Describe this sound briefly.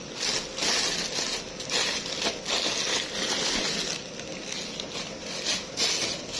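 Bubble wrap and a thin plastic bag crinkling and rustling as they are handled and pulled open, with many sharp irregular crackles.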